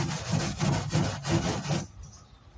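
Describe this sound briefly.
Hand sanding of filler primer on a Peugeot 203's steel front wing with a sanding block.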